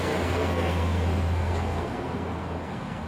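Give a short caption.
A road vehicle passing by.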